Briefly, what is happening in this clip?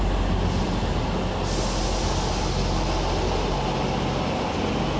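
East Midlands Trains Class 158 diesel multiple unit running into the platform and braking.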